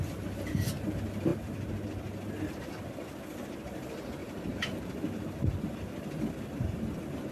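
Long metal spatula stirring mutton in masala in a large metal cooking pot: irregular scrapes and clicks of metal on metal, the loudest knock about five and a half seconds in, over a steady low hum.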